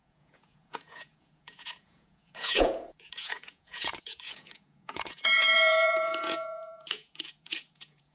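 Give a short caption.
Thick grease being scooped and smeared with a metal spatula into a cast gear housing.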